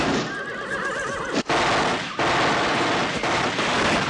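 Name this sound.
submachine gun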